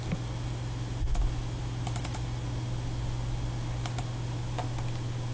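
Computer mouse clicks: a few single clicks and a quick run of three or four clicks about two seconds in. A steady low hum runs underneath, with a couple of dull low thumps.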